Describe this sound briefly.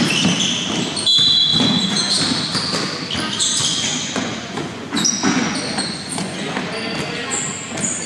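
Basketball being dribbled on a hardwood court in a large hall, with short high sneaker squeaks and players' voices calling out.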